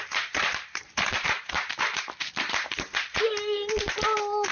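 Bubble wrap popping under a child's feet: a quick, irregular run of sharp pops.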